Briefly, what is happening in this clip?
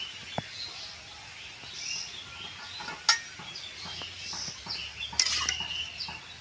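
A metal spatula clinks a few times against a metal kadai as boiled yardlong beans are lifted out of the water. Birds chirp throughout.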